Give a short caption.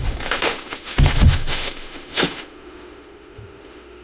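Plastic wrap torn and crinkled and cardboard handled as a trading-card hobby box is unwrapped and opened, with foil packs pulled out and set down in stacks with light knocks on the table.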